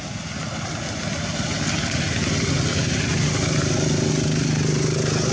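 A motor engine running with a steady low hum, growing steadily louder for about four seconds and then holding.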